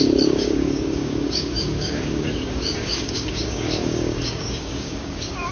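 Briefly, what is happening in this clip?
A domestic cat growling low and steadily at a snake it is confronting.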